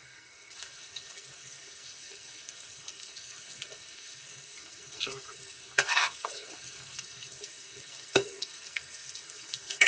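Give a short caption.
Curry bubbling at a steady boil in a metal pot, with a metal spoon stirring it and knocking against the pot a few times.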